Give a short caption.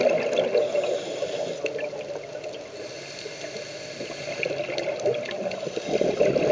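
Scuba diver's breathing through a regulator, heard underwater: a hiss on each inhale.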